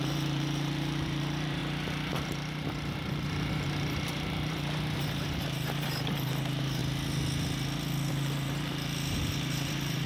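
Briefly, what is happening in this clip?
Motocross bike engine running steadily while riding a gravel forest road, heard from on the bike.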